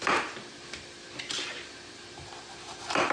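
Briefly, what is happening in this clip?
Stovetop cooking: a wooden spoon stirring and scraping in a frying pan over a gas burner, with sizzling and the clink and clatter of utensils and pans.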